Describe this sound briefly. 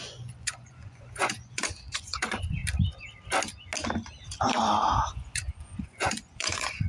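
Fingerboard clacking on a concrete table: the small deck and its wheels strike the surface in quick, sharp clicks that come at irregular intervals.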